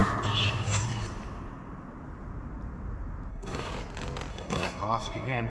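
Spirit box scanning through radio frequencies: choppy radio noise and broken snatches of broadcast voice. It drops quieter for about two seconds in the middle, then rapid chopping bursts return.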